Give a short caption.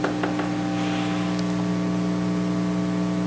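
Mains hum and a faint hiss from a phono preamp played through loudspeakers at maximum amplifier volume with no record playing: the residual noise floor of the phono stage.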